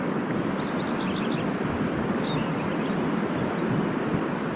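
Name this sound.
river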